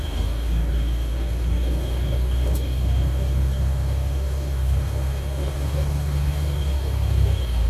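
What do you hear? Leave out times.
Fire engine driving, heard inside its cab: a steady low rumble of engine and tyres on a dirt road.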